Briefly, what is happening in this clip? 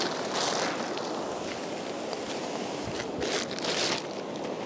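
Shallow stream rushing steadily over a stony bed.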